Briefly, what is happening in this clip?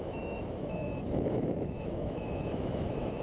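Wind rushing over the microphone in flight.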